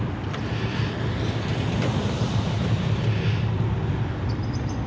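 Police patrol car engine idling, a steady low rumble.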